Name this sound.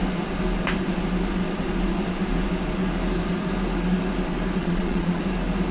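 room hum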